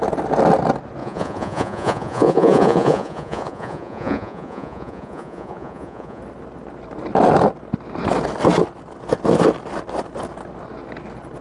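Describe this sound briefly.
Hands at potting work, scraping and rustling soil and a pot in short, irregular bursts.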